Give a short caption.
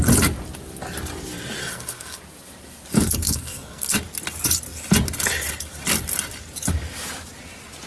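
Irregular clunks and knocks from a bus wheel being rocked by hand at the top and bottom of the tyre, the wheel moving on its hub: the play of a badly worn wheel bearing. A pair of knocks comes early.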